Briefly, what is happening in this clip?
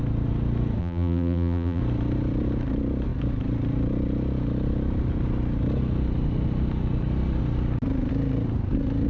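Dirt bike engine running while riding a rocky trail, its note rising and falling with the throttle.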